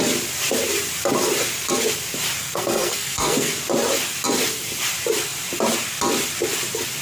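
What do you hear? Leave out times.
Meat frying in a metal wok with a steady sizzle.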